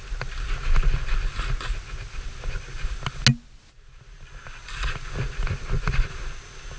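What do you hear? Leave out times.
Skis sliding over snow with wind buffeting the microphone, a steady rushing noise.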